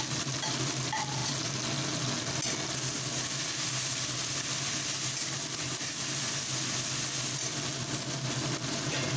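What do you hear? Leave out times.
A wet spice paste sizzling and spitting in hot mustard oil in a kadai, stirred with a metal spatula that scrapes and clicks against the pan now and then.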